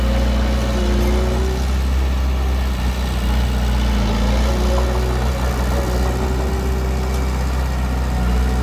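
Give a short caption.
Diesel engine of heavy earthmoving equipment running steadily.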